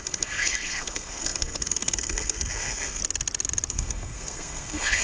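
Wind buffeting the microphone, with water slapping against a plastic fishing kayak's hull: a steady, even rumble and hiss.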